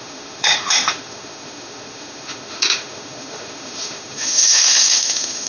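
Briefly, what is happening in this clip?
Two light knocks and a later click of a cup and utensils against hard kitchen surfaces.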